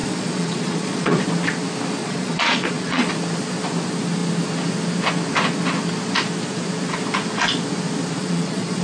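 Scattered light clicks and knocks of small objects being handled, the sharpest about two seconds in, over a steady low hum.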